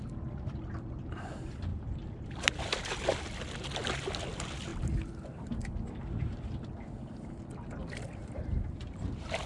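Wind rumbling on the microphone aboard a small boat, with a sharp knock about two and a half seconds in followed by a couple of seconds of noisy rustle.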